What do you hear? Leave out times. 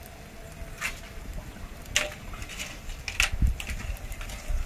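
Guajillo chiles being laid on a comal over a wood fire and toasted: scattered light crackles, taps and rustles at an irregular pace.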